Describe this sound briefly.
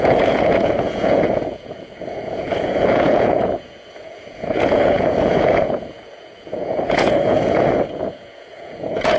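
BMX bike ridden through a line of dirt jumps.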